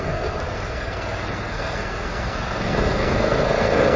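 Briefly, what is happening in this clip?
BMW F900R parallel-twin engine running under way with wind and road noise.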